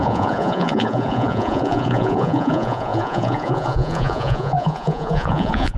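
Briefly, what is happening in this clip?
Muffled underwater water noise with bubbling and gurgling, with scattered sharp clicks.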